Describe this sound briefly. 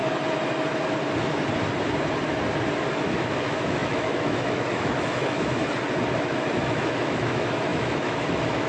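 Plywood veneer peeling line running: the spindle peeling lathe and its roller conveyors make a steady, dense mechanical noise with a constant hum through it.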